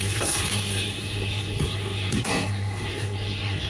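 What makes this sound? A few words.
spatula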